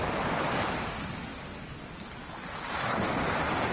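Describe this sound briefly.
Small sea waves breaking and washing up a sandy beach.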